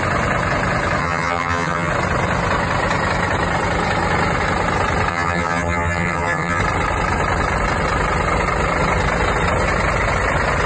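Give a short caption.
Scania P270 tanker truck's diesel engine idling steadily.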